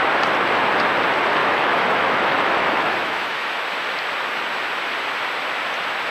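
Steady rushing noise of a creek flowing, picked up by a trail camera's microphone; it drops in level a little under three and a half seconds in. A faint steady high tone runs through it.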